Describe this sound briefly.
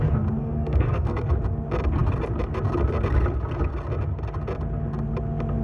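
Excavator's diesel engine and hydraulics running, heard from the operator's cab, with the pitch of the engine's whine stepping up and down a few times as the boom and bucket work. Occasional sharp knocks and clanks run through it.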